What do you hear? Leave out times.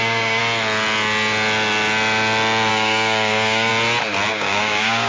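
Two-stroke petrol chainsaw running and cutting into a large hardwood log, its engine pitch rising and falling over and over as the chain bites and frees.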